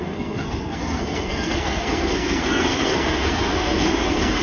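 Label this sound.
freight train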